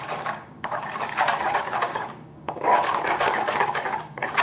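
Metal spoon stirring a foamy mixture of glue and shaving cream in a plastic bowl, scraping and rubbing in three bouts with short pauses, then stopping near the end.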